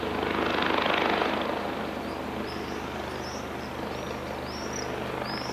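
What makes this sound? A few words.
helicopter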